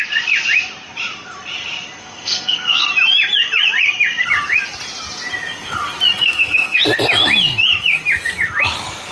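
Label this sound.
bird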